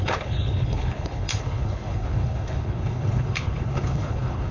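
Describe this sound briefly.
Small plastic and metal parts of a cordless drill being handled and set down: a few sharp clicks and light knocks over a steady low rumble.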